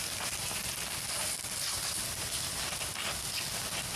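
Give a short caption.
Takoyaki batter sizzling steadily in the hot wells of a takoyaki plate.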